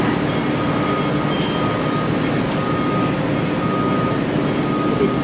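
Steady rushing background noise of a rail station concourse, with a faint high beep repeating at short, even intervals and a low steady hum.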